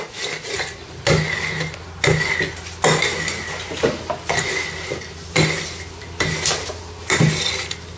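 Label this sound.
rolling pin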